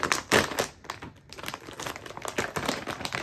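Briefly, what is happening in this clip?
Shiny plastic blind-bag packaging crinkling and tearing as it is ripped open by hand.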